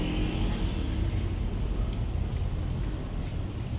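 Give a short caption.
A car driving past on a city street.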